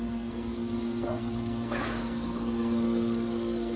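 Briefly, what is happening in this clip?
Hydraulic metal baler's power unit running: electric motor and hydraulic pump giving a steady drone with a whine.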